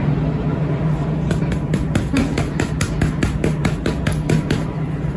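A hand patting a sleeping baby's bottom through the nappy and pants, a quick even run of soft pats, about five a second, from about one and a half seconds in until about four and a half seconds in.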